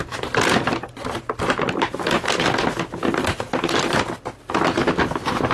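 Plastic packaging crinkling and rustling as bubble wrap and a metallic foil bag are pulled out and handled by hand, in irregular crackly rustles.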